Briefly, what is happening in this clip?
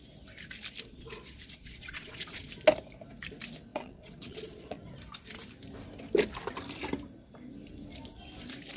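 Water sprinkled by hand from a plastic cup onto loose soil, falling in scattered drips and splashes as a freshly sown seed bed is watered.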